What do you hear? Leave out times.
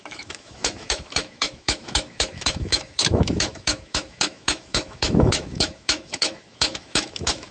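Hammer striking a steel punch held against the rim of a carriage wheel's hubcap, metal on metal, tapping the hubcap round to tighten it onto the hub.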